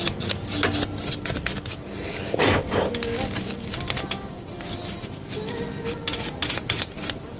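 Small clicks and knocks of an opened HF transceiver's metal chassis and tools being handled on a workbench, with one much louder knock about two and a half seconds in and another sharp click near the end.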